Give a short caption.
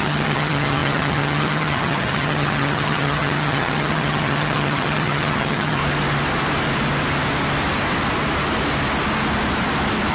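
Loud, steady din of heavy ore-processing machinery running: large ball mills and their electric drive motors, with a screw sand washer churning slurry.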